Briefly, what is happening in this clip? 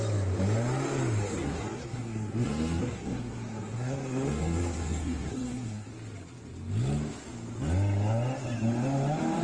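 Maruti Suzuki Gypsy engine revving up and down repeatedly as the vehicle works through a muddy off-road section.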